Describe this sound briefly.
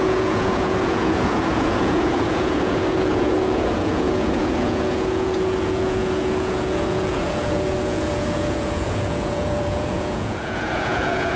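A train passing at close range: the EF81 electric locomotive hauling the 205 series electric train set.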